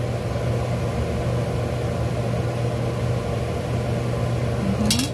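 A steady machine hum, with one sharp clink near the end.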